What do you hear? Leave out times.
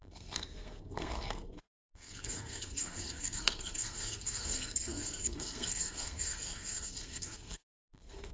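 Metal fork stirring and beating egg-and-flour batter in a bowl, clinking and scraping against the bowl, with a couple of sharper clinks. The sound breaks off briefly several times.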